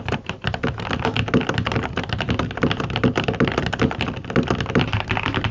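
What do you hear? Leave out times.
Fast, continuous typing on mechanical keyboards, a dense clatter of keystrokes. It starts on a full-size board and ends on a compact Jamesdonkey A3, and the keystrokes take on a higher-pitched clack with less low thock in the later part.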